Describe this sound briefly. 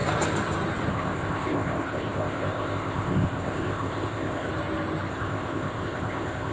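Heavy construction machinery running: a crane-hung vibratory pile hammer on steel sheet piles drones with a steady deep hum.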